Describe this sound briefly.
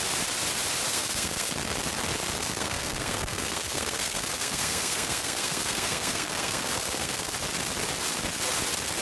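Loud, steady crackling static filling the whole sound, with no clear voice coming through: the sign of a faulty or badly distorted recording.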